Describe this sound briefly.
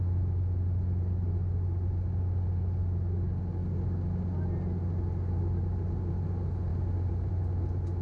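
Steady propeller drone inside the cabin of a De Havilland Dash 8 Q400 turboprop in flight: a deep, even hum from its Pratt & Whitney PW150A engines and six-bladed propellers, with rushing airflow noise over it.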